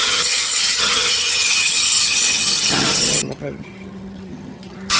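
Handheld angle grinder grinding the steel edge of a hand-forged billhook: a loud, steady grinding hiss that cuts off sharply about three seconds in. About four and a half seconds in, a single sharp metallic tap of a hammer on the blade.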